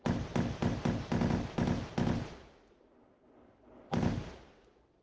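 AR-15-pattern 5.56 mm rifle firing: a quick string of about eight shots in two seconds, then two single shots more than a second apart, each echoing away.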